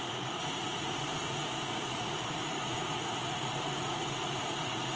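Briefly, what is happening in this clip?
ATR 72's twin Pratt & Whitney PW127 turboprop engines running at a steady idle: a high whine over a rushing hiss.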